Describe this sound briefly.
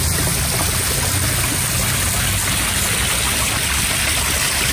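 Small stacked-stone garden pond waterfall running steadily into a backyard koi pond, a continuous trickling splash of falling water.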